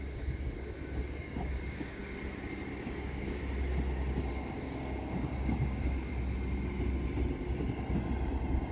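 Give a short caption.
GWR Hitachi Intercity Express Train passing slowly over a level crossing: a steady low rumble and hum with wheels clacking over the rail joints, and a thin high wheel squeal.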